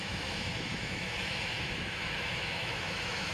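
Jet airplane engines running loud and steady, a continuous rushing noise as an aircraft moves at the airport.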